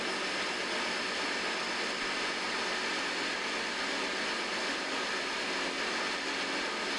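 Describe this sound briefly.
Ninja Smart Screen blender motor running steadily at speed, blending egg and oil into mayonnaise as it emulsifies.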